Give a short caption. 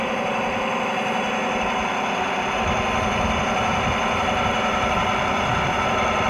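Radio-controlled model's motor and drive running with a steady mechanical whine, growing gradually louder.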